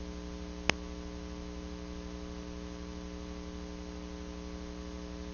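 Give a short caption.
Steady electrical mains hum with a faint hiss, broken by four sharp clicks scattered through it.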